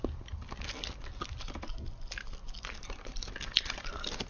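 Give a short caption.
Cooked crayfish shells crackling and crunching as they are broken apart by hand, mixed with close-up biting and chewing of the meat.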